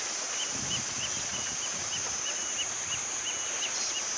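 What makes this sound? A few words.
tailorbird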